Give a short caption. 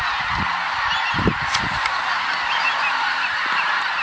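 Dense, steady chorus of many overlapping calls from a large flock of cranes and geese in flight.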